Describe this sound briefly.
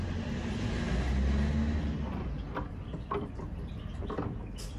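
AEG/Electrolux washing machine running with a carpet inside.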